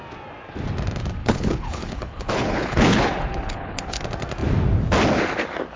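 Battlefield gunfire: a rapid crackle of rifle and machine-gun shots, with several heavier blasts about two, three and a half and nearly five and a half seconds in.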